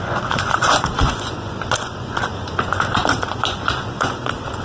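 Cloud slime being stretched and kneaded by hand, giving off scattered, irregular little crackles and clicks as it pulls apart.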